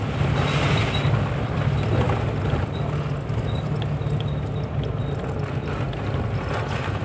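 Car driving slowly on a rough gravel road, heard from inside the cabin: a steady low engine drone with tyre and road rumble.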